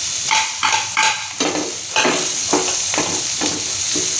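Diced onion and garlic sizzling in hot oil in a stainless steel pot, with a run of metallic knocks and clinks against the pot as a steel ladle stirs. The loudest, ringing clacks come in the first second or so, then lighter knocks about twice a second.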